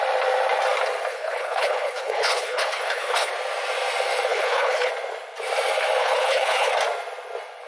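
JCB 3DX backhoe loader working, its engine running under a thin, hissy noise with the low end missing. Scraping and sharp knocks come about 1.5 s in, about 4.5 s in and about 6.5 s in as the backhoe bucket digs into the soil.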